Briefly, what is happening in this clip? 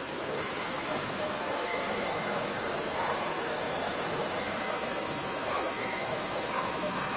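Cicadas singing in one steady, high-pitched drone.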